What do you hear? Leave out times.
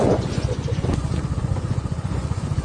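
Motorcycle engine running at a steady cruise on a rough dirt track, its firing pulses even throughout.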